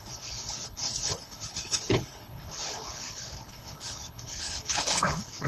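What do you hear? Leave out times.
Rustling and scattered light clicks of gloves being pulled on and small items handled at close range.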